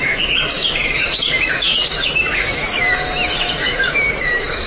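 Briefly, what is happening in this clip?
A dense chorus of birds chirping and calling over one another, with many short whistles and some brief high buzzing trills.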